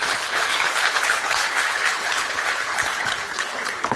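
Audience applauding: dense clapping from many people, beginning to thin out near the end.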